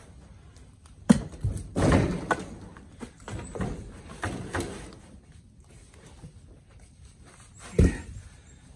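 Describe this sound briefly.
Oak firewood blocks knocking and thudding on a pickup truck's bed as they are hooked and dragged to the tailgate with a Fiskars hookaroon. There are about nine separate knocks at uneven intervals.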